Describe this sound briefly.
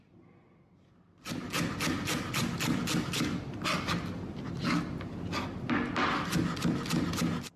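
Food preparation in a stainless steel bowl: scattered knocks, clicks and scrapes of utensils and hands.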